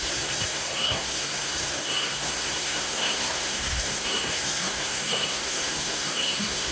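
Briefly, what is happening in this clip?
Steady hiss of falling water.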